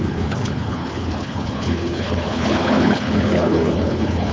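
A motor engine running steadily with a low hum, growing louder about halfway through.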